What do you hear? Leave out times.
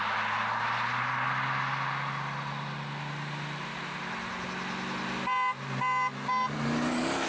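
Cars accelerating hard along a road, the engine note climbing and stepping down at each upshift.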